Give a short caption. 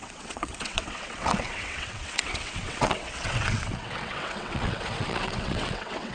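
Santa Cruz Nomad full-suspension mountain bike descending a dirt forest trail at speed. Wind rushes over the microphone, the tyres hiss over the dirt, and the bike clatters and knocks over roots and bumps throughout.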